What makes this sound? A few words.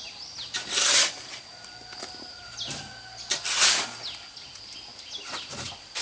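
shovel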